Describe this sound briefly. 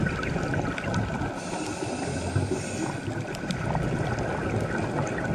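Underwater sound heard through a dive camera.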